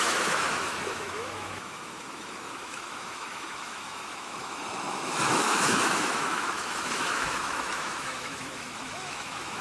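Sea surf washing in. The noise swells briefly at the start, then again from about five and a half seconds in for a couple of seconds.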